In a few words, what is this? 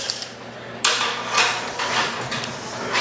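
tape measure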